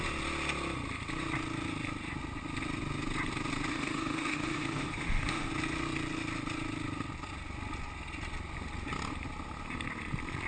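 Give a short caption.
Off-road motorcycle engine pulling up a steep dirt trail climb, its revs rising and falling with the throttle. Rattles come from the bike bouncing over rough ground, with a couple of sharp knocks.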